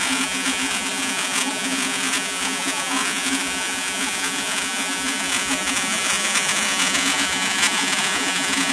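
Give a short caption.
Food processor motor running loud and steady, chopping cauliflower florets down into a fine, rice-like hash.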